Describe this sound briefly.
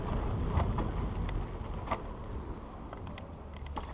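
Hardtail mountain bike descending a dirt trail: knobby tyres rolling over dirt and stones, with a heavy low rumble and a constant clatter of rattles and knocks from the bike. The noise eases in the last stretch as the bike reaches pavement.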